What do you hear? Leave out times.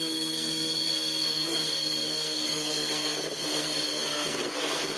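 Quadcopter's electric motors and propellers.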